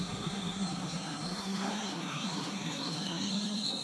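FLYMAX 2 toy quadcopter's small motors whining in flight. Several high tones rise and fall together as it manoeuvres.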